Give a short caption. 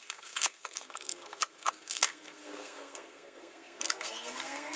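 Cracking, snapping and knocking as thin plywood mold pieces are pried loose and broken out of a fiberglass boat hull.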